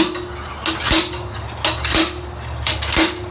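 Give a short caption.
Slide hammer with a pilot bearing puller being yanked against its stop, pulling on the pilot bearing in an LS1 V8's crankshaft.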